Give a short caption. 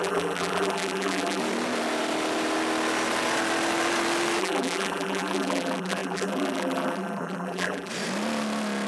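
A 700+ hp Pontiac Trans Am race car's V8, heard from inside the cabin while driven hard on track. The engine pitch climbs under acceleration and drops at each upshift.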